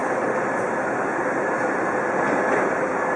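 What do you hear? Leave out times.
Washington Metro subway train standing at an underground platform: a steady noisy hum of the train and station.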